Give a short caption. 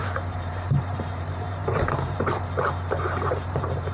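Scattered clicks, taps and short rustles of hands handling a small cardboard ink box, a glass ink bottle and its cap, and the parts of a fountain pen on a desk.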